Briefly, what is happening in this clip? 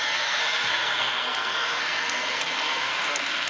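H0 scale model train running past on the track.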